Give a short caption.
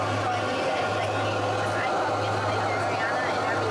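Turboprop airliner's engines and propellers at taxi power heard inside the cabin: a steady drone over a low propeller hum that throbs regularly in level.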